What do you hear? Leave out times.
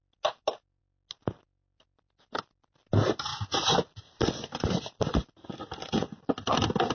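Hard plastic parts of a Honeywell fan's base being handled during assembly.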